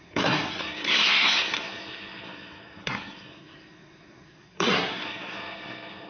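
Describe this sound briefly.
Red Rhino Big Gun 500-gram firework cake firing.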